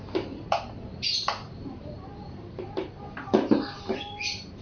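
An orbital sander, not running, handled in the hands: a string of sharp clicks and knocks. A bird calls twice in the background, about a second in and near the end.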